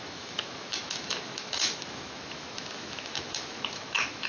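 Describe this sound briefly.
A kitten crunching dry kibble.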